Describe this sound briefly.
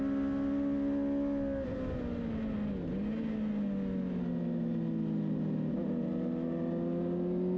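Honda CBR650R's inline-four engine at racing revs, heard on board.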